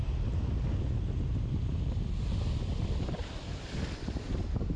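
Strong wind buffeting the microphone over surf breaking and washing across rocks; the hiss of the white water swells about halfway through.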